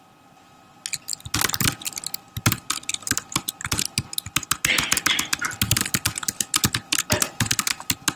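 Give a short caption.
Typing on a computer keyboard.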